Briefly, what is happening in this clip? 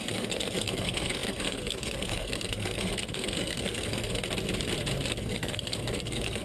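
Heavy storm rain beating densely on a car's roof and windscreen, heard from inside the cabin over the steady rumble of the car's engine and tyres on the wet road.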